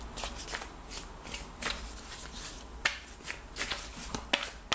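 A tarot deck being shuffled overhand, hand to hand: a run of quick, irregular card slaps and clicks.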